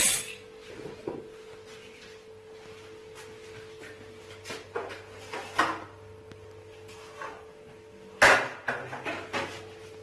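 Knife knocking on a granite worktop while semolina dough for date makrout is cut into pieces: irregular sharp knocks, the loudest about eight seconds in, over a steady hum.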